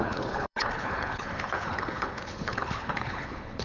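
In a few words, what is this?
table tennis ball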